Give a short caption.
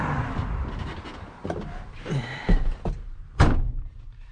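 Someone climbing up into the cab of an International box truck, with knocks and thuds.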